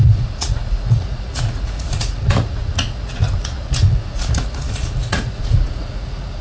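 Football trading cards being handled: cards slid off a stack and laid down on the table, making a run of irregular light clicks and flicks with soft bumps under them.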